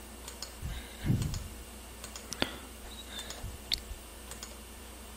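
Computer mouse button clicking at irregular intervals, single clicks on a screen's down-arrow button, over a faint steady low hum.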